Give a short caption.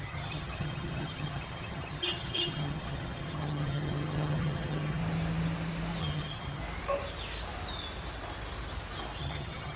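Birds chirping in short, repeated calls over a steady low outdoor rumble.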